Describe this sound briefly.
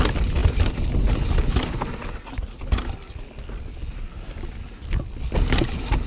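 Mountain bike riding down a wet trail: a steady rumble of tyres and air, broken by frequent sharp knocks and rattles from the bike over bumps.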